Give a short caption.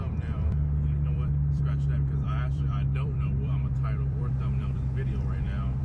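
Steady low drone inside a moving car's cabin, with a man's voice over it.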